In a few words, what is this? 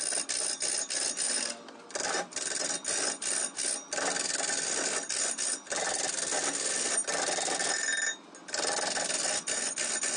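wood lathe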